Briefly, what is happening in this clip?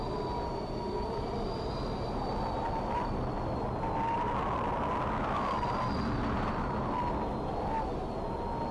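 Storm wind howling in a wavering, high whistle that rises and fades several times over a loud, steady roar of wind and breaking sea.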